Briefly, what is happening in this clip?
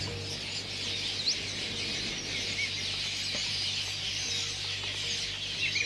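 A dense chorus of many wild birds chirping and calling at once, short high chirps and quick glides overlapping throughout, over a steady low hum.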